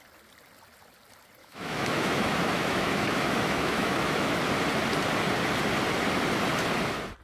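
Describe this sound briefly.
Steady rush of a snowmelt waterfall cascading down a cliff.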